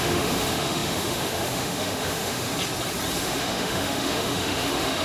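Overhead bridge crane travelling with a suspended load, a steady mechanical rumble and rattle.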